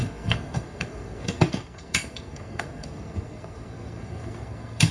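Irregular plastic clicks and knocks from handling a blender's jar and lid as it is seated on its base, with one louder knock about two seconds in and another near the end. The motor is not running.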